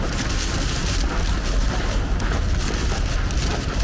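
Footsteps crunching on fresh snow while walking, over a steady low rumble.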